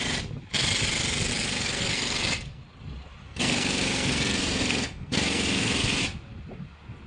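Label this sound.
power hammer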